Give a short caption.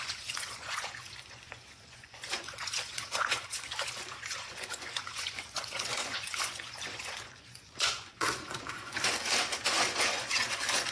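Rubber-gloved hands scrubbing kitchen utensils with a cloth in a soapy stainless steel sink: irregular swishing and sloshing of water and suds with small clinks of metal.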